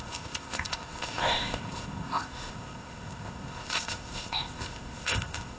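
Scattered light clicks and crinkles of a plastic water bottle and takeout containers being handled. Near the end, a young child's short, high-pitched call.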